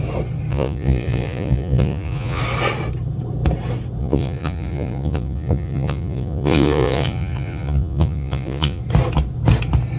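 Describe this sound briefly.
A fork crimping pie crust onto the rim of a metal pie tin.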